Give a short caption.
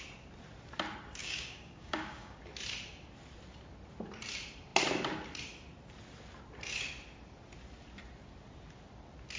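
Ratchet wrench turning the Audi R8's 4.2 V8 over by hand at the crankshaft, two full revolutions to check the cam timing.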